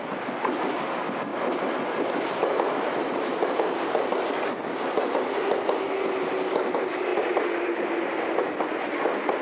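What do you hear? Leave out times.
Meitetsu red electric train running slowly into the platform.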